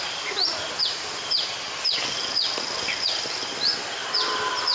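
Small bird giving a series of short, high chirps, about two a second, each sweeping quickly in pitch; faint, over a steady thin high tone.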